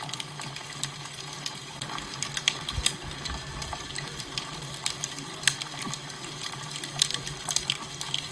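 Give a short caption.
Fire crackling: a dense, irregular run of sharp pops and snaps over a steady hiss and a low hum.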